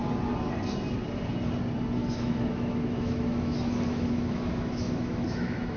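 Steady low electrical hum of an indoor exhibition hall's room tone, with faint indistinct voices and a few small ticks in the background.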